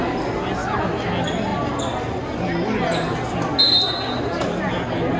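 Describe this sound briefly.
Indistinct spectator chatter echoing in a school gymnasium.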